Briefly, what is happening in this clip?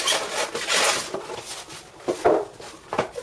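Unpacking sounds: the flaps of a cardboard box scraping and rustling open.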